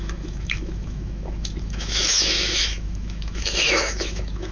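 Close-up mouth sounds of eating a curried chicken drumstick: soft chewing clicks, broken by two hissing rushes of air through the lips, a longer one about two seconds in and a shorter one near four seconds.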